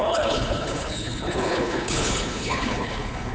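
Voices echoing in a large sports hall, with a sharp knock about one and a half seconds in.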